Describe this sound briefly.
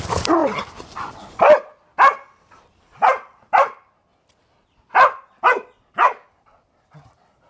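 A dog barking in play, in quick pairs and triplets of sharp barks, about a dozen in all, with short quiet gaps between the bursts.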